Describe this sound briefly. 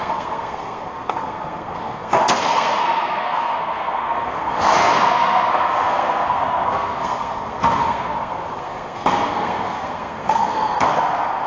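Racquetball rally in an enclosed court.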